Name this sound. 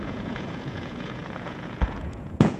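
fireworks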